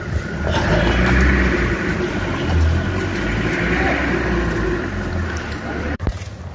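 Outdoor street ambience with a steady low rumble, ending in a single sharp click about six seconds in, after which the background drops and changes.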